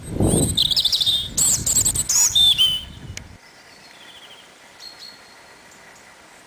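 European robin singing: loud, high, varied warbling phrases for about three seconds. The sound cuts off suddenly, leaving faint outdoor background with a couple of faint distant chirps.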